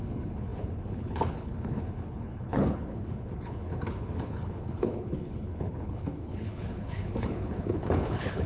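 New plastic headlight assembly being worked into place against a car's plastic bumper cover: a few light knocks and clicks, the loudest about two and a half seconds in, over a steady low background hum.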